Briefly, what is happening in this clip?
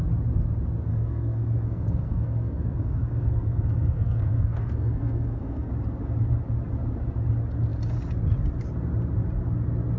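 Steady low rumble of a car driving, engine and tyre noise heard from inside the cabin.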